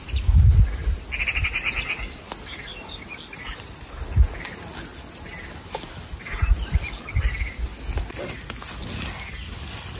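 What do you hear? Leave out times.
Insects chirring steadily in an even, high-pitched drone.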